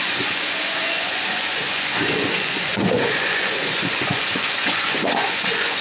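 Tuhau and rattan shoots stir-frying in a wok with a steady light sizzle, broken by a few scrapes and knocks of the spatula turning them, the loudest about three seconds in.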